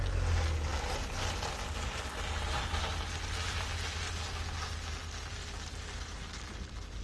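A vehicle's engine rumble fading steadily as it drives away, with an even hiss of tyre or road noise.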